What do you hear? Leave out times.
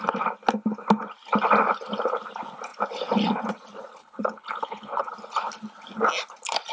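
Crinkling and rustling of toy packaging handled close up, in irregular crackles throughout: a small cardboard blind box opened and the foil blind bag inside pulled out and torn open.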